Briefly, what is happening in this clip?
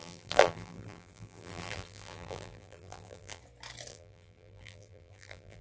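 Golden retriever working a plastic treat-puzzle toy with her nose and mouth: irregular clicks and knocks of the plastic lids and pieces, with her chewing a treat.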